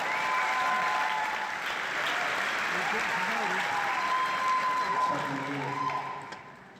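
A concert audience applauding and cheering a performer's introduction, with voices mixed in; the applause dies away from about six seconds in.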